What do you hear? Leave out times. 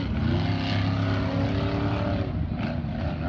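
4x4 truck engines revving hard as they drive through a flooded mud pit, the pitch climbing and dropping again and again, with the hiss of muddy water spraying.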